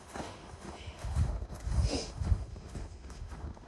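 Footsteps of a person walking over snow-covered, frozen pasture ground, irregular and getting louder about a second in.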